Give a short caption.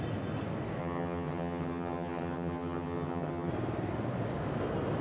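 Steady noise of dense motorbike and scooter traffic crossing a city intersection, engines humming together.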